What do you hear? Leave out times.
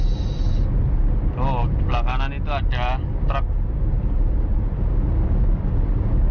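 In-cabin sound of a 2014 Suzuki Karimun Wagon R with its small three-cylinder engine cruising at about 100 km/h in fifth gear: a steady low drone of engine, tyres and wind. Talking comes over it at intervals.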